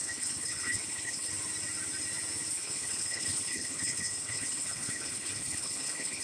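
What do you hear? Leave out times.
Vertical band sawmill slicing a weathered sengon log into boards: the blade runs with a steady high-pitched squealing whine over a hiss of cutting.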